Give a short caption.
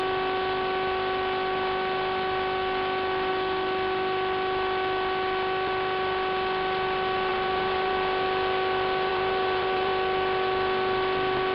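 Steady electrical hum with several fixed overtones over a hiss, unchanging throughout.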